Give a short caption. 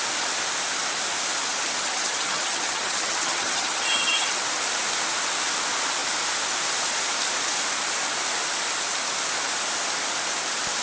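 Steady rain falling and splashing on hard paved ground, an even continuous hiss.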